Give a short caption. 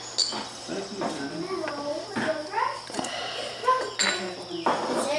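Light metal clicks and clinks from a small Tecumseh carburetor's float bowl and parts being worked apart by hand. There are a few sharp ticks.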